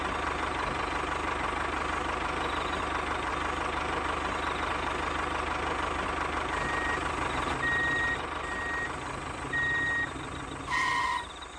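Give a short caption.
Steady, even motor running as the DIY mini toy tractor drives with its trailer.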